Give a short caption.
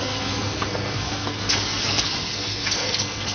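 Workshop machinery running: a steady low hum under a constant mechanical noise, with scattered light clicks and knocks.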